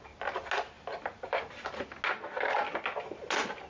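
Irregular plastic clicks and taps from an optical cable plug being fumbled against the tight, recessed optical input of an LG S65Q soundbar's plastic casing, the loudest a little over two seconds in and about three and a half seconds in.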